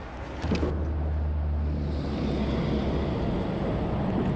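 Steady low rumble of road traffic on the bridge overhead, growing louder about a second in, with a sharp click just before.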